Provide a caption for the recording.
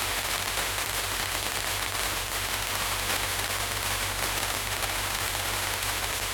Soundscapes > Nature
24h ambiance pt-07 - 2025 04 16 09h00 - 12H00 Gergueil Greenhouse
country-side, France, Morning, rain, raining, rain-shower, Rural